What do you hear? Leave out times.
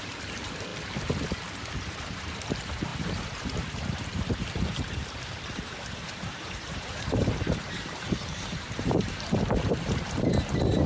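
Wind buffeting the microphone in gusts, with a road vehicle passing.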